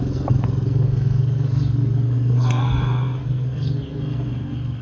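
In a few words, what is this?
engine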